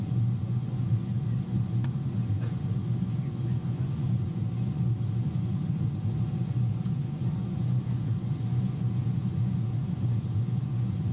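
Steady low cabin roar inside a Boeing 777-200ER on approach, from its GE90 engines and the air rushing past the fuselage, with a faint steady whine and a few light clicks.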